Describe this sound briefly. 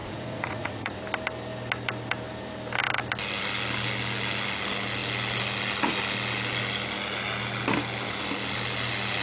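Small solid-state Tesla coil driving a xenon plasma ball: a steady high hiss with faint steady tones.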